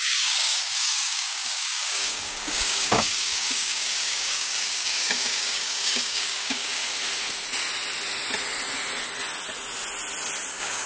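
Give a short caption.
Smashed beef burger patties sizzling loudly on a hot flat-top griddle, a steady frying hiss. A few sharp knocks of the metal tools on the griddle break in now and then.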